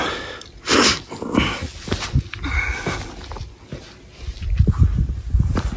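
A walker breathing hard and sniffing close to the microphone, with a sharp breath about a second in. About halfway through, footsteps on stony ground take over.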